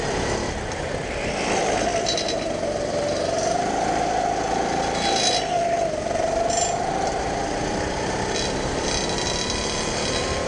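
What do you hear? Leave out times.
Go-kart motor running at speed, its pitch rising and falling through the corners.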